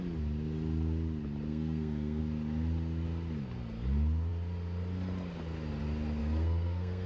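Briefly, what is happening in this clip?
Can-Am Maverick X3's turbocharged three-cylinder engine revving up and down in repeated throttle bursts as the side-by-side crawls up a washed-out rocky gully.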